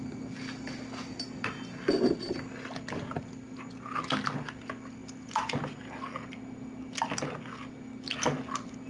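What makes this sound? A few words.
slime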